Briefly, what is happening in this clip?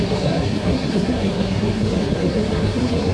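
Mumbai–Howrah Mail passenger train running at speed, heard from inside the coach: a loud, steady rumble and rattle of wheels on the rails.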